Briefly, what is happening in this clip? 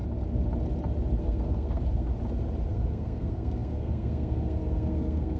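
Nash Metropolitan's small four-cylinder engine running with road noise, heard inside the cabin while cruising: a steady low drone.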